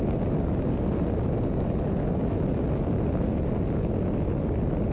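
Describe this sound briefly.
Steady rumble of a propeller biplane in flight, picked up by a camera on its wing: engine and wind noise blended into one even rush with no change in pitch or level.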